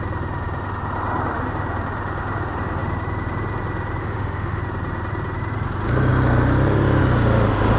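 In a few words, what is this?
motorcycle engine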